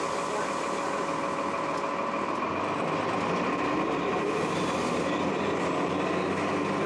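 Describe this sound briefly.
Cabin sound of a 2002 Blue Bird CS transit bus.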